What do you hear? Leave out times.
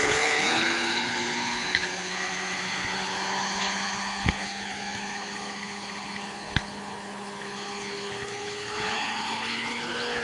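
Engine of a 40-size radio-controlled P-51D Mustang model plane in flight, droning steadily overhead.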